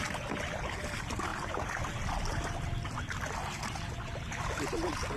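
Legs wading through shallow floodwater, sloshing and throwing up small splashes with each step, over a steady low rumble.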